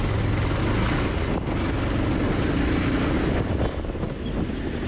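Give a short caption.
Motorcycle engine running at low speed while creeping through slow, jammed traffic. Truck, van and car engines run close by.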